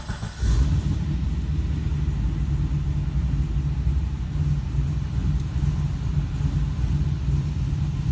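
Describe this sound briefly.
LS2-based 403 stroker V8 with shorty headers and custom exhaust, heard from inside the cabin.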